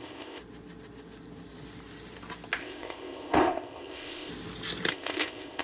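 Kitchen handling sounds as seasonings are measured into a steel mixing bowl: a few sharp clicks and knocks from spice containers and measuring spoons. The loudest is a single sharp knock about halfway through, and a quick run of lighter clicks comes near the end.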